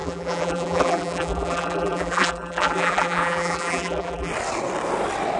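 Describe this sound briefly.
Skateboards rolling on concrete and asphalt, with sharp clacks of tails popping and boards landing. The sound changes abruptly several times from take to take.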